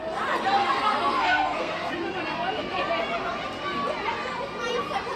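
A crowd of children talking and calling out at once, many voices overlapping in a steady chatter.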